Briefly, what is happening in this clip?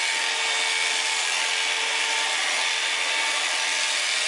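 Electric alpaca shearing handpiece running steadily with a constant buzzing whine while it clips the neck fleece.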